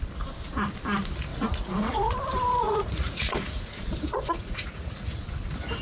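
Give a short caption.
A flock of backyard hens clucking softly while they feed.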